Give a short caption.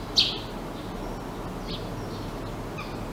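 Sparrow chirping.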